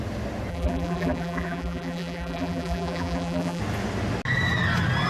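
Steel roller coaster train rumbling along its track. About four seconds in the sound cuts to a louder rumble with wavering high tones.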